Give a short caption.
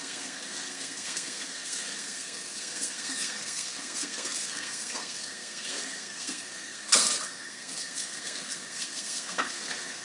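A steady rush like running water, with scattered light clicks and knocks of small things on hard surfaces.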